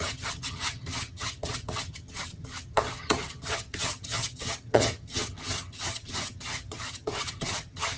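Shaving brush bristles stroking thick soap lather onto a stubbled face: faint quick brushing strokes, several a second, with a couple of louder strokes about three and five seconds in.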